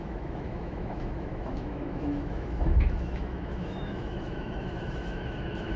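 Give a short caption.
E233-1000 series electric train pulling away from a station, heard from inside the car.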